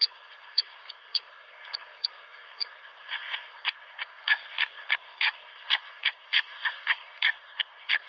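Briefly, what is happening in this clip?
Eurasian coots calling: runs of short, sharp, honking notes, broken by two brief pauses.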